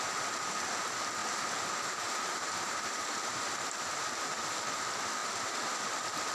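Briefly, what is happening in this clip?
Heavy rain pouring down and pattering on paving, leaves and puddled ground: a dense, steady hiss with a thin, steady high tone in it.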